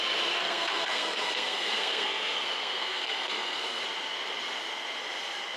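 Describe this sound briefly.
Train wheels rolling slowly through the yard: an irregular clacking over rail joints and points.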